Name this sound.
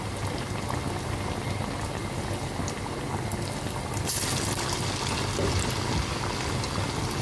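deep frying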